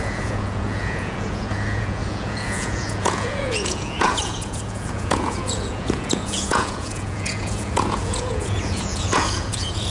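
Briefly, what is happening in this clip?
Tennis rally on a hard court.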